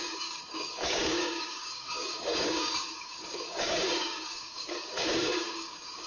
M.Lampis - Mamuthones (carnival) for udo noll
Mamoiada Province of Nuoro, Italy